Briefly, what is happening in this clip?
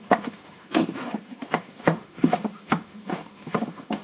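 A plastic rice paddle stirring and breaking up cooked rice in a rice cooker's metal inner pot, knocking and scraping against the pot in quick, irregular strokes.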